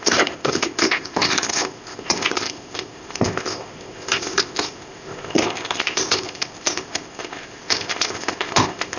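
Poker chips clicking faintly and irregularly in players' fingers, a few scattered clicks at a time.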